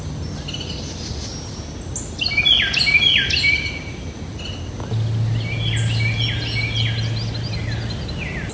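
Songbirds singing: repeated series of short, high, downward-sliding whistled notes, loudest about two to three and a half seconds in and again through the second half.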